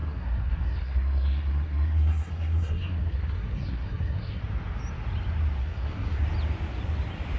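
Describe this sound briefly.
Outdoor ambience.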